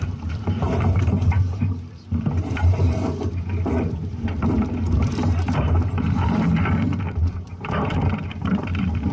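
Wind buffeting the microphone: a loud, uneven low rumble with a rough rush of noise over it, dipping briefly about two seconds in.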